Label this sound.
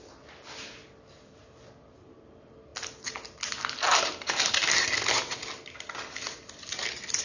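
foil wrapper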